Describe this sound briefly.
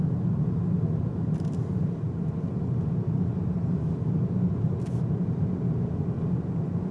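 Steady low drone of a car's engine and tyres heard from inside the cabin while driving.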